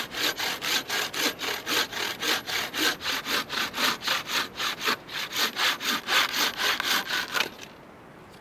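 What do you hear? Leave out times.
Handmade bowsaw cutting through a wooden log in two long runs of quick, even back-and-forth strokes, with a pause between them.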